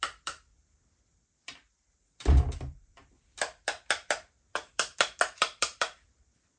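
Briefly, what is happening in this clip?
Runs of quick, sharp ringing clicks that start and stop several times.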